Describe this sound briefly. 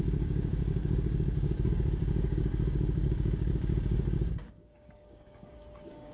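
Kawasaki ZX-10R's inline-four engine running loud, its pitch shifting a few times as the bike rolls to a stop.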